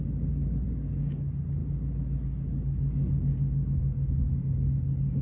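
A steady low mechanical hum over a low rumble, like a motor or machine running continuously, with a couple of faint clicks.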